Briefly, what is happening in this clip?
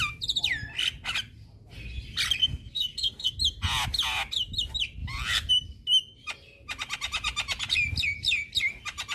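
Young Javan myna (jalak kebo) singing without pause: phrases of fast, rapidly repeated harsh notes and chatter, broken by short gaps.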